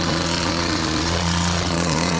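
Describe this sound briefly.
Stihl petrol hedge trimmer running steadily at high speed while cutting a beech hedge.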